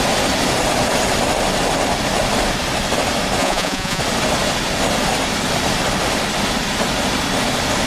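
Steady road and engine noise inside a semi-truck's cab while cruising on the highway.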